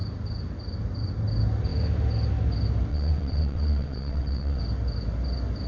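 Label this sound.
insect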